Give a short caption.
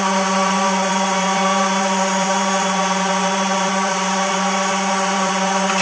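Twin electric ducted fans of an RC Cessna Citation jet model running with a steady, many-toned whine.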